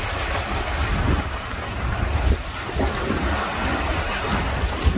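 Wind buffeting the microphone in uneven gusts over a steady rush of wind and sea.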